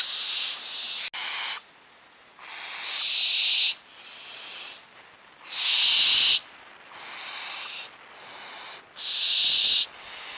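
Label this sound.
barn owl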